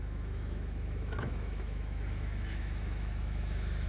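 Mercedes-Benz C220 BlueTec's 2.1-litre CDI diesel idling with a steady low hum, and a single sharp click about one and a half seconds in as the boot lid latch releases.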